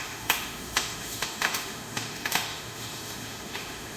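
Fresh curry leaves crackling and popping in hot oil in a frying pan: a run of sharp pops, quick at first and thinning out toward the end.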